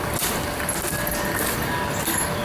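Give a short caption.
Footsteps and trekking-pole taps on gravel, a few sharp clicks that thin out as the walker moves away.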